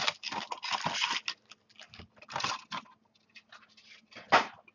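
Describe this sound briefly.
Plastic wrapping and packaging on a box of football trading cards being torn open and crinkled by hand, in irregular crackling bursts with short pauses between them.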